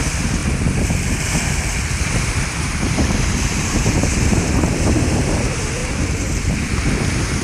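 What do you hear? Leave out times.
Small Lake Erie waves breaking and washing up on a sandy beach, mixed with steady wind rumbling on the microphone.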